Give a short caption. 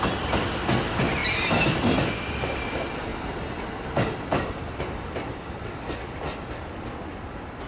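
JR East E257 series 5000-subseries electric train passing close by, its wheels clicking rapidly over the rail joints with brief high squeals now and then.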